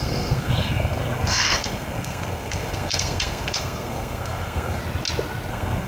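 A quiet outdoor pause with faint bird calls, a short high whistle and a falling chirp, then several sharp clicks around the middle.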